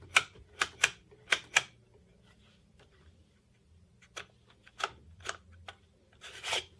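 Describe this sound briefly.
A wooden plate handled and test-fitted against the top of a Vinten Pro 10 tripod head: bursts of sharp taps, knocks and clicks as wood meets the head's plate.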